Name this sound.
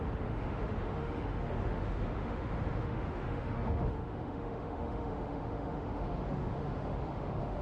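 truck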